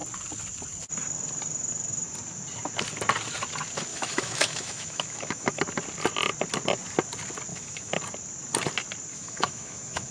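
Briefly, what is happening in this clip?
A wooden stir stick scrapes and clicks in a plastic bag as plaster of Paris is mixed by hand, with the bag crinkling. A steady high-pitched insect drone runs underneath.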